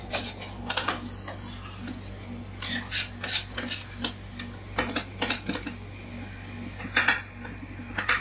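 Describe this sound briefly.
Metal spatula scrapers scraping and chopping coffee mixture as it freezes into flakes on a stainless-steel ice-cream-roll cold plate: a continuous run of rasping scrapes and sharp taps of steel on steel, over a low steady hum.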